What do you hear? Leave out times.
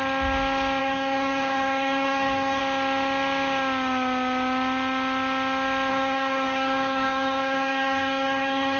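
Small red 12-volt motor siren sounding a steady wail.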